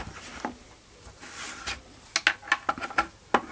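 Light clicks and taps from handling the plastic housing, aluminium rods and sensor leads of a Caldwell G2 chronograph during assembly. A brief soft rustle comes about a second in, then a quick run of small clicks.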